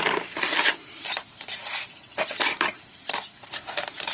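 Thin wooden craft shapes clicking and tapping as they are picked up and laid down, with tissue paper rustling under the hand. About a dozen short clicks, unevenly spaced.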